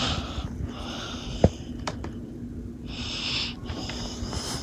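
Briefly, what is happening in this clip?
Breathing close to the microphone: a run of short, noisy breaths at uneven spacing over a faint steady hum.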